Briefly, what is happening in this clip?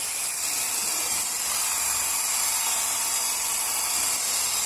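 Electric stick blender with a whisk attachment running steadily, whisking egg yolks and condensed milk in a stainless steel bowl.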